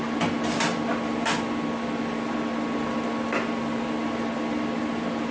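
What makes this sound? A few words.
welder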